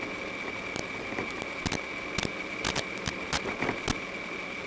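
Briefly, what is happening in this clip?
The Axial SCX10 Deadbolt RC crawler's electric motor and drivetrain whine steadily as it drives, picked up by its onboard microphone.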